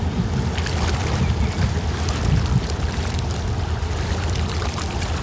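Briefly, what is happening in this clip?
Fast passenger ferry's engines giving a low, steady rumble as it pulls away from the pier, with water lapping and splashing.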